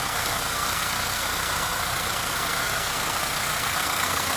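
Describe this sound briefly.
Mitsubishi Rosa bus's 4M51 four-cylinder diesel engine idling steadily, heard inside the passenger cabin.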